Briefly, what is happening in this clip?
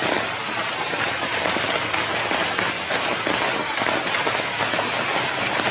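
Steady rain falling, a dense even hiss of countless small drop hits.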